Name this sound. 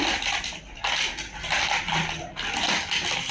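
plastic packet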